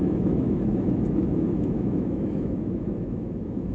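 Cabin noise of an Airbus A320-family airliner rolling down the runway after touchdown: a steady low rumble of engines and wheels that slowly fades as the aircraft slows.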